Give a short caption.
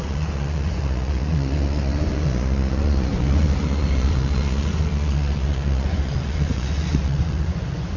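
Wind buffeting the microphone in a low rumble over small ocean waves washing against the boulders of a sea wall.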